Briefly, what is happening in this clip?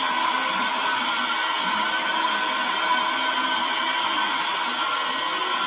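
Handheld vacuum cleaner running steadily: a constant motor whine over rushing air.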